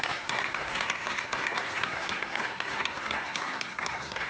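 A small audience applauding, with some sharp, loud claps close by among the general clapping.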